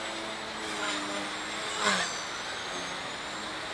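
XK K130 electric RC helicopter with a 3D-printed main gear flying overhead: a motor whine and rotor buzz whose pitch wavers as the throttle changes, over a steady hiss. A brief louder swell with a falling pitch comes about two seconds in.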